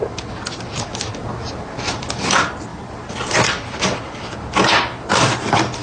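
Rummaging: an irregular string of rustles and light clacks as small objects are handled and moved about, sparse at first and louder and closer together in the second half.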